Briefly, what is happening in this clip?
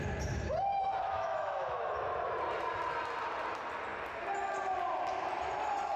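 Futsal game sound in a sports hall: the ball being kicked and bouncing on the wooden floor amid players' shouts, echoing in the hall.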